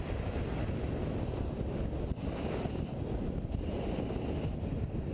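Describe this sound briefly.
Steady rush of wind on the microphone over the running of a BMW R1200GS boxer-twin motorcycle at road speed.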